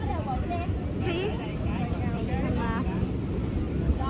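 Several people's voices talking on a busy beach, some of them high-pitched, over a steady low rumble.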